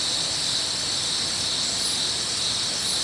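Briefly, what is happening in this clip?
Night-time insect chorus: a steady high trilling.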